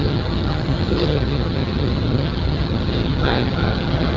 Small village, Sound of the waves, Next to a small restaurant